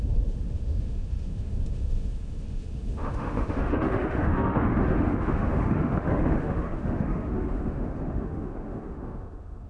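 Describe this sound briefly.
Thunderstorm.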